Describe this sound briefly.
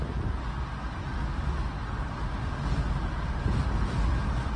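Steady road and wind noise of a car driving at highway speed, mostly a low rumble.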